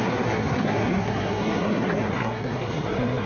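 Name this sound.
motorcycle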